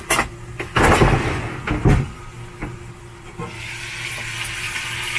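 Rummaging in a galley cupboard: knocks and rattles of utensils and cookware, the loudest a sharp knock about two seconds in. From about three and a half seconds in, a steady sizzle of chicken frying in a pan.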